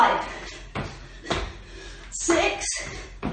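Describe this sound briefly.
Burpees done on a tiled floor: sharp slaps and knocks of hands and trainers hitting the floor.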